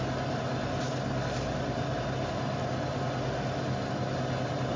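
Steady mechanical room hum with a couple of constant tones, and a few faint rustles of loose spring-mix salad leaves being placed by hand.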